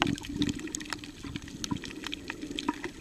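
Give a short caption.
Underwater sound picked up by a submerged camera: muffled, surging water noise with a constant crackle of small clicks.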